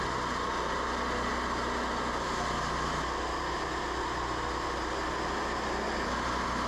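Gas engine of a Wood-Mizer LT40 portable sawmill running steadily, with a steady high whine over it. The engine is starved of fuel by a plugging fuel filter and running lean, which the owner suspects.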